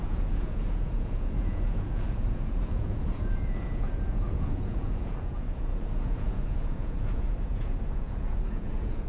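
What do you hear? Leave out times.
A bus's engine and road noise heard inside the cabin while driving: a steady, loud, low rumble.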